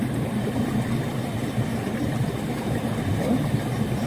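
Shallow water sloshing and splashing as bare feet wade and a hand net is swept through a muddy ditch, a steady even rush of churned water.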